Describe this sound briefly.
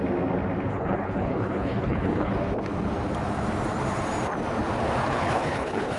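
An articulated Volvo city bus's diesel engine running close by with a steady note, under wind rushing on the microphone.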